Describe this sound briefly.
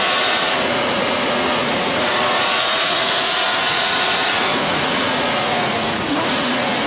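Porsche 996 GT3 Cup's 3.6-litre flat-six engine under race load, revving up through the gears with a sudden drop in pitch at each shift.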